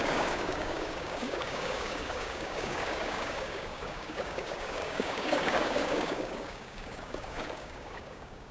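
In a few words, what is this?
ocean waves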